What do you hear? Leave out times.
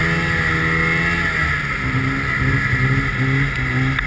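Two-stroke Polaris RMK snowmobile engine running under constantly changing throttle: its pitch rises and falls again and again.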